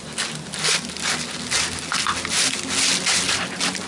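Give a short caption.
Puppy chewing raw meat: irregular wet bites and crunches.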